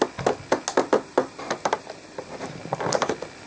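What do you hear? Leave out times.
A cardboard toy box with a clear plastic window being handled by hand.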